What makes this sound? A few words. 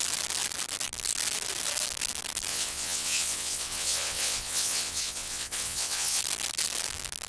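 noise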